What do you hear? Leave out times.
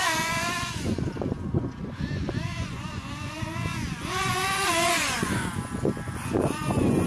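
1/10-scale HPI radio-controlled car driven at full throttle, its motor's high pitch rising as it accelerates and dropping as it slows, several times over, with the rough hiss of its tyres on the asphalt.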